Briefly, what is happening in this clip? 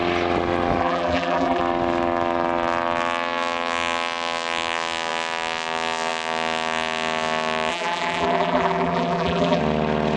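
Propeller biplane's piston engine and propeller droning steadily in flight.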